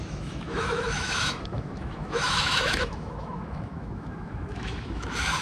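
Spinning reel being cranked in three short spells of about a second each, winding in line. Underneath is a steady low rumble.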